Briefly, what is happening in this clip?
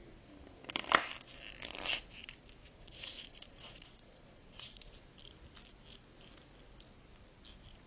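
Plastic coin packaging and an airtight coin capsule being handled.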